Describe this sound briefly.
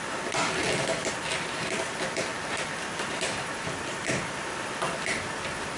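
Utility knife blade scoring around a bamboo skewer: a string of faint, irregular clicks as the skewer is turned against the blade.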